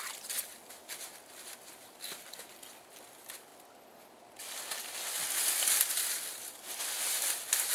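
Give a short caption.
Hands rustling and crackling dry leaves and sticks while piling debris onto a trap set, with shallow creek water sloshing around the feet.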